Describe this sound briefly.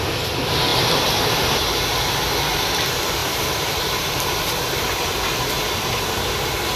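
Ham chin pen dough cakes deep-frying in a wok of hot oil.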